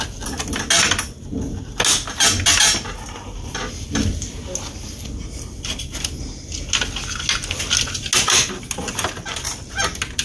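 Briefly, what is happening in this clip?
Irregular clicks, taps and knocks of hard plastic printer parts being handled and seated inside an open HP Color LaserJet M452dn, as its transfer belt and rear paper-path assembly are fitted back in.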